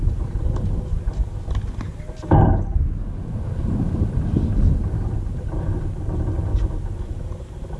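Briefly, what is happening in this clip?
Wind rumbling and buffeting on an outdoor camera microphone.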